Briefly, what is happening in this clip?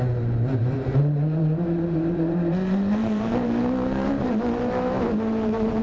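Ligier JS49's Honda four-cylinder racing engine heard from the cockpit.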